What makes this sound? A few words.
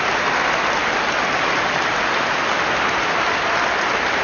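audience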